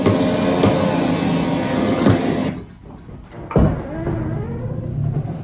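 Gas leaf blower running steadily for about three seconds, then stopping suddenly, followed by a single sharp knock about a second later.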